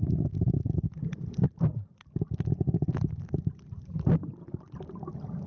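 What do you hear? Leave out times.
Muffled underwater noise of seawater moving against a submerged camera: a low rumble with many scattered clicks and pops.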